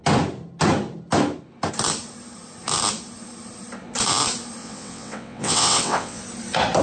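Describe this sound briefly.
Metalwork on the sheet steel of a VW Beetle's inner rear quarter panel.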